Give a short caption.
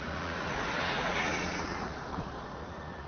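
Traffic heard from inside a slowly moving car: a steady low engine and road rumble.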